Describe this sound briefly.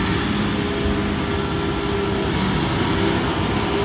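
A machine running with a steady hum.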